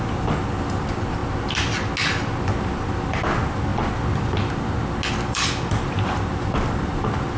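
Spatula stirring creamy fruit salad in a plastic bowl: irregular knocks and short scrapes against the bowl's side as it is worked, with sharper clicks about one, three and five seconds in.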